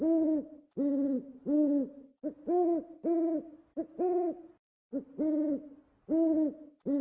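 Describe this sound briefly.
Owl hooting: short low hoots in pairs and small groups over a steady hiss.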